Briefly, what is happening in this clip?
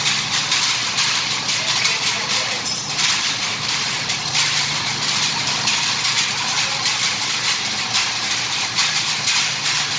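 Steady machine noise: a continuous low hum under a loud, even hiss, like a motor or engine running.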